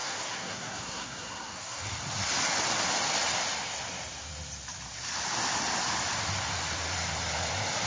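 Small waves washing over the shallows and onto the beach, the surf swelling twice, about two seconds in and again about six seconds in, with wind rumbling on the microphone.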